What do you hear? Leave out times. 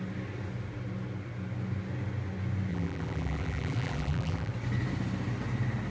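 Steady low mechanical hum of background machinery.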